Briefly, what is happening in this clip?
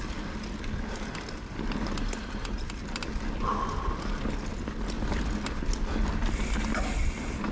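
Mountain bike being ridden on a dirt trail: tyres rumbling over the ground, and the bike rattling with many small clicks and knocks, mixed with wind rumble on the microphone.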